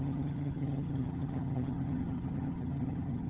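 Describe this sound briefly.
Single-engine aerobatic propeller plane's piston engine droning steadily at high power.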